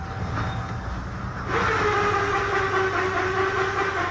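Chevrolet 4.8L V8 idling with a steady low rumble; a little under two seconds in, a sustained high tone with overtones joins it and sinks slightly in pitch.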